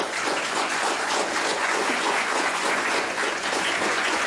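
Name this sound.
audience applause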